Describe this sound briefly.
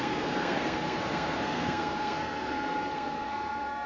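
Rough surf breaking on rocks, a steady rush of waves that slowly fades.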